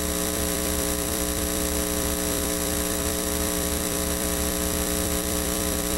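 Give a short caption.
Low, steady electrical hum with faint hiss and no other sound. It is mains hum on the soundtrack of a silent home-movie film transfer, not anything in the filmed scene.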